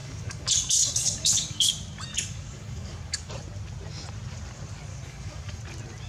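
Long-tailed macaque squealing: a rapid run of shrill, high-pitched screeches about a second in, lasting about a second and a half, followed by a couple of fainter squeaks.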